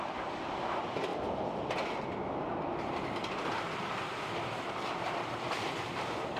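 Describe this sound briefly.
Car-factory production-line machinery: a steady, dense mechanical din with scattered clanks and clicks.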